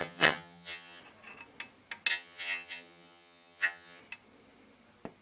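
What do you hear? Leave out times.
Hammer tapping a socket extension used as a drift to drive a new crankshaft oil seal flush into a Honda D17A engine: about twenty sharp metallic taps in irregular clusters, some with a brief ring.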